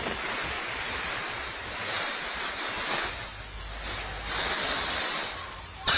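Steady rushing noise, like wind blowing on the microphone, with a hiss strongest in the high range and a brief change near the end.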